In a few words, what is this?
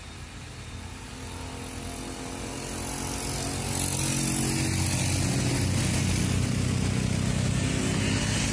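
truck engine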